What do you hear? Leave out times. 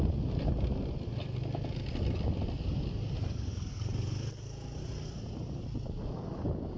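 Wind rushing over the microphone of a small vehicle on the move, with the low, steady running of its engine underneath.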